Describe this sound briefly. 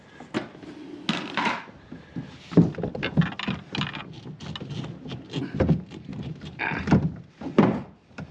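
Irregular knocks, clunks and rattles as a spinning rod and reel are moved and repositioned in a homemade PVC rod holder on a folding kayak.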